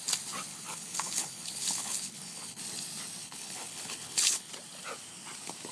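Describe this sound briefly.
Garden hose spraying a steady hiss of water.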